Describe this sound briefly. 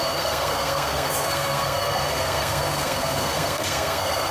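Gas burner flames running steadily under a frying pan of clams in water at a hard boil, a continuous rushing hiss, with a couple of brief sharp clicks.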